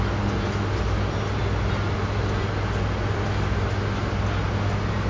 Cianjin District, Kaohsiung - In convenience stores
In convenience stores, Sony PCM D50
高雄市 (Kaohsiung City), 中華民國, 5 April 2012